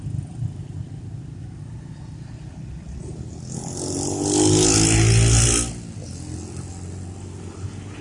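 Motorcycles and motor scooters riding past at low speed, their small engines running. One passes close by, building up over about a second and loud for about two seconds, then drops away suddenly.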